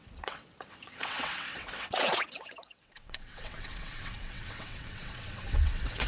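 A largemouth bass splashing into the river as it is released from a kayak, a short loud splash about two seconds in. After a break, water lapping and sloshing around the kayak, with a low rumble building near the end.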